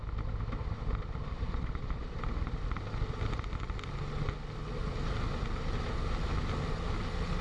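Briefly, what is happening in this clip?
Vintage aircraft's piston engine running steadily, heard from inside the closed cockpit canopy.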